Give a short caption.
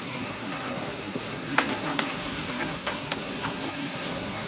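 JCB 3DX backhoe loader's diesel engine running steadily under load as the backhoe digs and swings soil, with a steady hum and a few sharp knocks.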